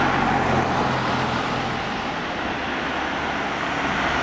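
Steady rumble and hiss of distant road traffic, with a faint low hum.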